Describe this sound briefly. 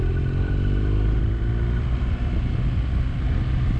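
Motorcycle engine running on the move, its note rising and falling a few times with throttle and gears, over a steady road rush.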